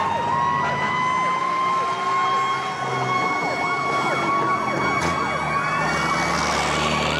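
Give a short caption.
Several emergency sirens on a passing procession of old fire engines and a vintage ambulance, overlapping: fast warbling yelp sirens and slower wailing sweeps.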